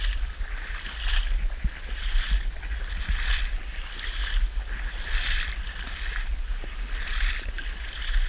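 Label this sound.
paddle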